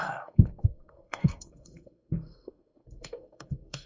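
A breathy "ahh" exhale after a swallow of soda, then close-up wet mouth sounds of swallowing and chewing, with a few short low thuds.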